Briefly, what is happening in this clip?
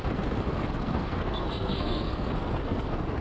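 Steady wind rush on the microphone of a moving Honda ADV 160 scooter, with its single-cylinder engine running underneath at cruising speed.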